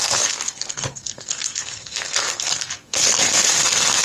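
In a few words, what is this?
plastic bag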